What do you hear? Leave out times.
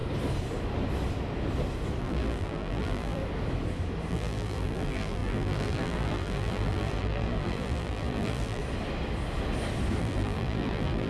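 Running noise inside a moving railway passenger car: a steady rumble of wheels on rail.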